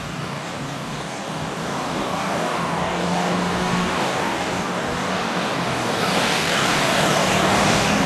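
Boeing 777-300ER's twin GE90 jet engines at takeoff thrust through the takeoff roll and lift-off: a steady jet roar with a low hum, growing louder and hissier over the last few seconds as the airliner lifts off and comes closer.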